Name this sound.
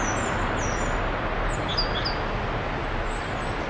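birds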